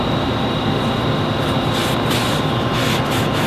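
Steady rumbling background noise, with a few short hissing swishes in the second half.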